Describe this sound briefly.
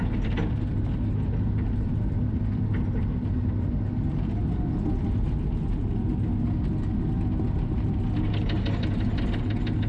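Caterpillar excavator's diesel engine running steadily under load, heard from inside the cab, with a whine from the hydraulics that shifts in pitch as the boom and bucket move.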